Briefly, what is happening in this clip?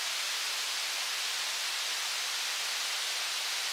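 River water rushing steadily over shallow rapids, a constant even hiss with no change in level.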